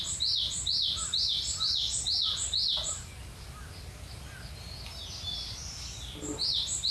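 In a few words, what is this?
bird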